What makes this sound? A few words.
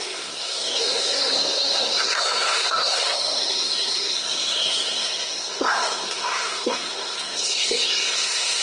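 frying oil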